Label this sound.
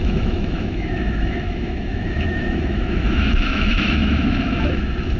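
wind noise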